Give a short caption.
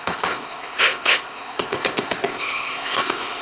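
Wooden mallet striking a steel chisel in quick runs of light taps with short pauses between, as the chisel cuts a recess into a wooden slab.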